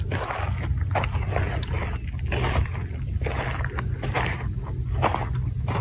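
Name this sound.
footsteps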